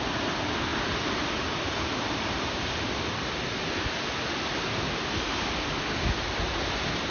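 Steady rushing roar of a waterfall. A couple of faint low thumps of wind on the microphone come near the end.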